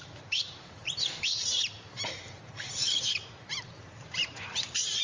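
Young macaques squealing: a string of short, high-pitched calls, several sliding down in pitch, with a quick run of falling chirps near the middle.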